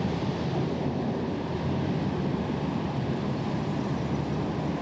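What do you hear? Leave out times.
Steady roar of night-time city street traffic on a camcorder microphone.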